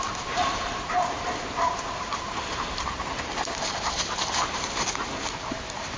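Irish setter panting and sniffing as it searches through dry grass by scent for a downed quail, its steps rustling the grass, with one sharper click about three and a half seconds in. A faint, steady two-note tone comes and goes behind it.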